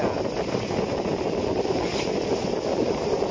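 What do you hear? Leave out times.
A fishing boat's engine running steadily at sea.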